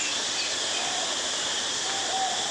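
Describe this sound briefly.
Steady high-pitched drone of an insect chorus, with scattered short bird chirps.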